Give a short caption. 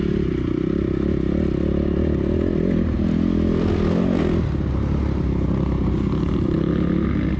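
2007 Honda CRF four-stroke motocross bike with an Akrapovič dual exhaust, ridden hard on a dirt track: the engine revs up and drops back again and again through corners and straights.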